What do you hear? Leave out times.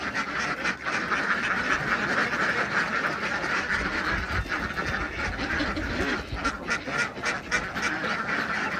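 A flock of white Pekin ducks quacking in a dense, continuous chorus while they feed together.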